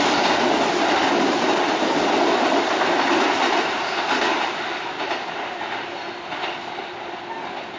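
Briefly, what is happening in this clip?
Kintetsu commuter electric train running through the station at speed, its wheels clattering over the rail joints.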